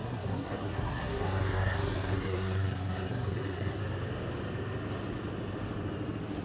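A motor running steadily with a low hum that swells slightly about one and a half seconds in.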